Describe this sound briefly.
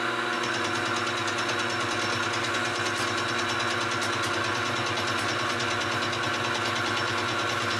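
Milling machine running.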